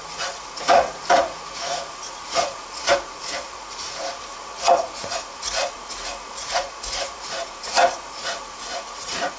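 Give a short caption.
Wooden spoon stirring dry, toasted kadayıf shreds and ground walnuts in a nonstick pan: a continuous dry scraping and rustling.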